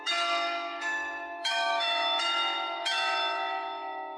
Pl. Faidherbe, Bapaume, France - Carillon de l'hotel de ville de Bapaume
Bapaume (Pas-de-Calais)
Carillon de l'hôtel de ville
ritournelles automatisées